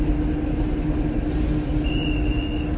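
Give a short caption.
Hino RM2 air-conditioned coach on the move: steady engine drone and road rumble with a constant hum.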